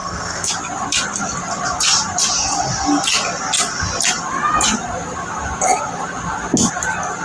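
Eating sounds of a person chewing rice and chicken adobo eaten by hand: a run of short, wet smacking clicks about twice a second, the sharpest one about six and a half seconds in.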